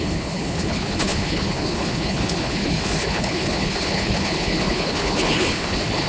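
Steady cabin noise of an Airbus A320neo taxiing: a low engine hum under an even air-conditioning hiss. A few faint clicks and rattles sound in the cabin.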